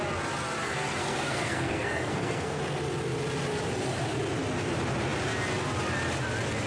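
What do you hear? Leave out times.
A field of IMCA Modified dirt-track race cars with V8 engines running at racing speed. The engine notes rise and fall continuously as the cars lap the oval and pass through the turns.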